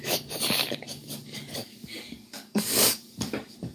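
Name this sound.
kitten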